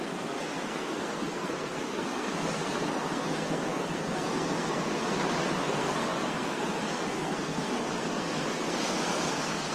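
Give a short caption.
Sea swell surging and breaking on rocks: a steady rush of surf that swells louder and eases off again as waves come in.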